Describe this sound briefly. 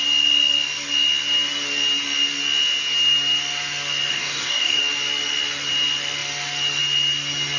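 Micro RC helicopter built on Align T-Rex 150 mechanics with a T-Motor 1502 brushless motor, flying and hovering. It gives a steady high-pitched whine over the even buzz of its spinning rotor blades.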